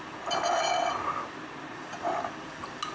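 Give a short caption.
A spoon clinking and scraping against a glass bowl and a tall drinking glass as fruit cocktail is scooped and spooned across.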